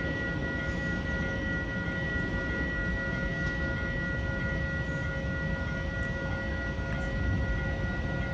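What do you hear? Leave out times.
Distant electric multiple-unit train approaching along the line.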